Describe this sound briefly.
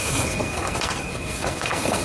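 Paper and an envelope being handled: light rustles and small clicks and taps.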